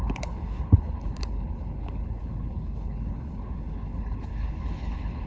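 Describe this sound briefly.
Steady low rumble of a car's engine running at idle, heard from inside the cabin.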